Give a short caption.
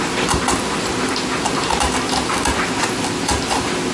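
Small serrated pumpkin-carving saw sawing into a raw turnip, heard as faint, irregular clicks and scratches.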